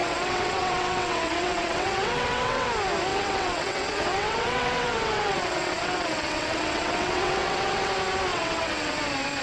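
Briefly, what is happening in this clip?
FPV racing quadcopter's brushless motors and propellers whining, heard through the onboard camera, the pitch rising and falling constantly with the throttle as it flies.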